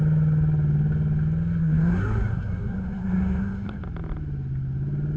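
Off-road 4x4's engine running at low revs as it crawls through mud, the revs rising briefly about one and a half seconds in and then easing off. A few sharp clicks about three and a half seconds in.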